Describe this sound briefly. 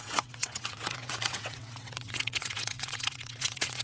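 A foil blind bag crinkling and tearing as it is pulled open by hand, a dense run of irregular crackles.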